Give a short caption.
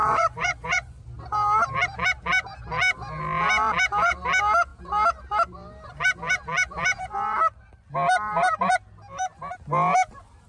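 Goose calling.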